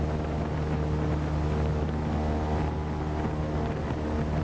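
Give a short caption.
Tour airboat's Cadillac 500 cubic inch big-block V8 and air propeller running steadily at cruising speed, a low, even drone with wind buffeting the microphone.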